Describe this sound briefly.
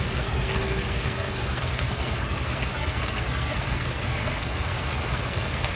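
Steady rain falling, with a low rumble underneath and scattered sharper drop ticks.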